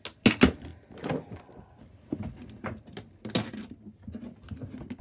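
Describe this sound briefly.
Hands prying at the lid of a cardboard gift box.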